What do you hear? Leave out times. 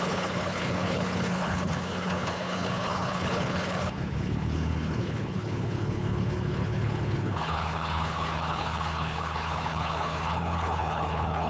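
Heavy machinery diesel engines, a crawler bulldozer among them, running under load in a series of cut-together shots; the engine note changes abruptly at each cut.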